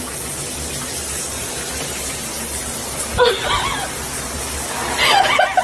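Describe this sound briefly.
Shower water running steadily into a bathtub.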